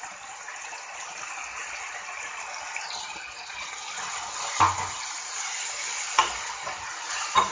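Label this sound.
frying and stirring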